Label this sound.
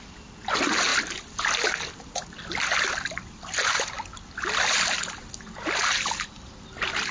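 footsteps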